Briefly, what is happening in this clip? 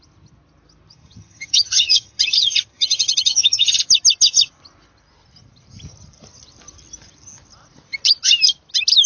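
European goldfinch singing: three bouts of fast twittering trills of repeated high notes, separated by short pauses.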